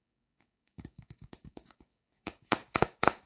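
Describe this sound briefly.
Fingers rubbing and scratching across a small plastic toy plate in quick strokes. There are three runs.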